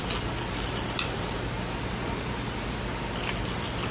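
Clear plastic spoon stirring thick baby rice pudding in a small glass jar, faint, with a few light clicks of spoon on glass, the sharpest about a second in.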